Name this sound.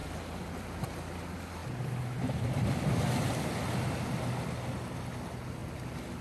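wind and surf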